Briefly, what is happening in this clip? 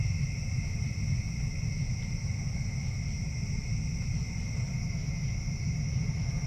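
Night chorus of singing insects: a steady, unbroken trilling at two pitches, one high and one higher, over a steady low rumble.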